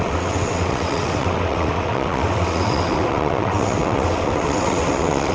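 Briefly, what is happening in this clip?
MTR M-Train (Metro-Cammell electric multiple unit) running through the tunnel, heard from inside the passenger car: a steady rumble of wheels on rail, with a faint high-pitched squeal coming and going a few times.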